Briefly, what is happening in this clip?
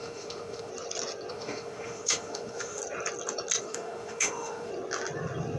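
Close-miked mukbang eating sounds: wet mouth clicks and smacks from chewing buffalo wings.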